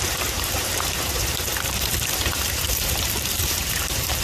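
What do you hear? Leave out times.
Steady trickling and running water from shallow rain floodwater, broken by a few short splashes.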